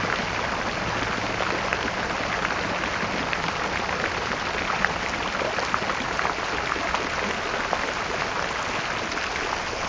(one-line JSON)
{"title": "Śródmieście Północne, Warszawa - Fontanna Palac Mlodziezy", "date": "2013-08-21 10:45:00", "description": "Fontanna Palac Mlodziezy w Pałac Kultury i Nauki, Warszawa", "latitude": "52.23", "longitude": "21.00", "altitude": "115", "timezone": "Europe/Warsaw"}